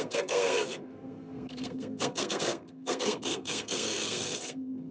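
Hand ratchet wrench working the old receiver hitch's frame bolts, in three rasping bursts of a second or more each.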